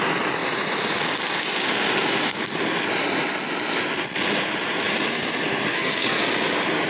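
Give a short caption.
Handheld butane blowtorch on a gas canister, its flame running steadily as it sears pieces of mackerel on a griddle plate.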